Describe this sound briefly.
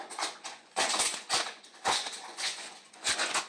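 A litter of Texas Heeler puppies scuffling and wrestling on a concrete floor: an irregular clatter of claws scrabbling, scraping and knocking, with a few brief lulls.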